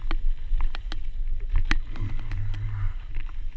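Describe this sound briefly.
Mountain bike rolling fast down a loose, dry dirt trail: tyres crunching over dirt and stones, the bike rattling with many sharp clicks and knocks, over a steady low rumble.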